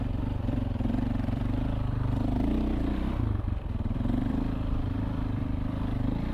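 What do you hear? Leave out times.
KTM 450 EXC enduro dirt bike's single-cylinder four-stroke engine running steadily at low-to-moderate revs, the throttle easing off briefly a few times.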